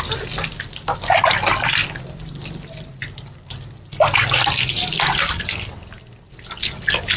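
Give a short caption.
Water splashing and dripping into a plastic basin as a soapy baby monkey is washed and rinsed by hand.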